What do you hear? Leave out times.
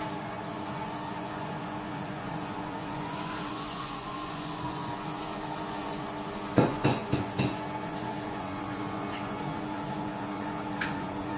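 Monsieur Cuisine Connect food processor's motor running with a steady hum at speed 4, mixing choux dough. Over it come several clusters of sharp taps and knocks as eggs are cracked into a glass cup and the shells put into a ceramic bowl.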